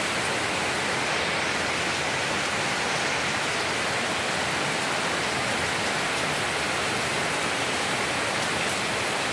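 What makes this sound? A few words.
rain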